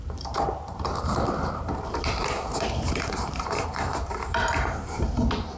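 Small set screw being driven into a steel scope-mount collar with a small hand driver: faint, scattered clicks and scrapes of the tool tip and screw on metal.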